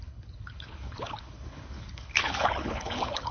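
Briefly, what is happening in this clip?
Wooden canoe paddle stroking through still swamp water beside an aluminum canoe: soft swishes and drips.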